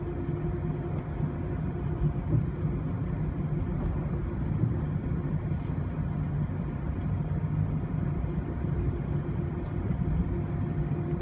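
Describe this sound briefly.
Cabin drone of an Airbus A320-200's jet engines at steady taxi power, heard from a seat over the wing: a low rumble with a constant hum and whine that neither rises nor falls.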